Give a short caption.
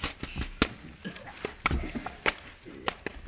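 Newspapers handled as percussion: many sharp snaps and slaps of the paper at uneven spacing, with rustling between them.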